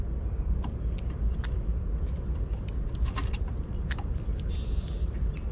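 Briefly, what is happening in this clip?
Brown-headed cowbirds calling.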